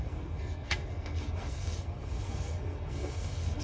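Paintbrush brushing latex paint onto a wall, a run of soft rubbing strokes over a steady low hum.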